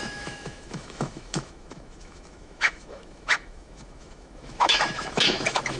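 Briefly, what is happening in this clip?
Steel sword blades clashing in a duel.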